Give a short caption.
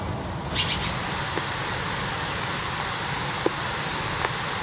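Steady rain falling on a lake.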